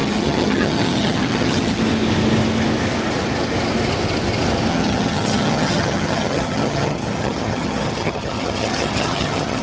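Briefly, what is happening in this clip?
Class 08 diesel shunter's English Electric six-cylinder engine running with a steady hum as it moves alongside on the adjacent track, over the rumble of train wheels on the rails.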